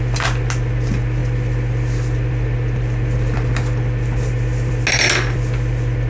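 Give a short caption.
Small hard objects clattering on a desk.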